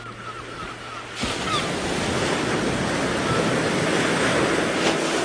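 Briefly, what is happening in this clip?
Ocean surf.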